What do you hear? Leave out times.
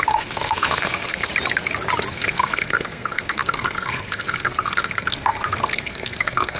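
Water from a small fountain trickling and splashing over a rusty iron fitting, a steady stream of small bubbling, plinking sounds.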